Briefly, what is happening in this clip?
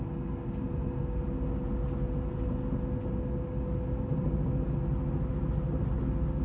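Vy passenger train running: a steady low rumble with a steady hum above it.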